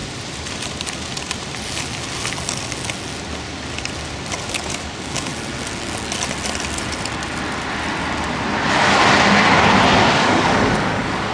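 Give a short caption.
Light rustling and small clicks of hedge leaves brushing close to the camera, over steady outdoor background noise.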